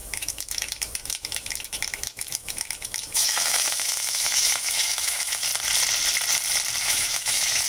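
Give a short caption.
Mustard seeds crackling and popping in hot sunflower oil in a kadai.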